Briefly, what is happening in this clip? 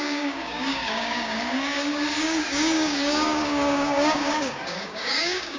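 Smart Diablo stunt car spinning donuts on tarmac: its engine held at high revs, the pitch swinging up and down as it circles, with the tyres squealing and skidding.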